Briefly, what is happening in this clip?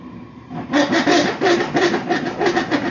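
Small hand saw cutting a notch into a thin wooden stick, in quick back-and-forth strokes.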